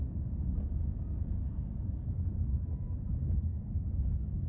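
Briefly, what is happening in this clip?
Steady low rumble of a van's engine and tyres heard from inside the cabin as it drives over a rough, muddy dirt road.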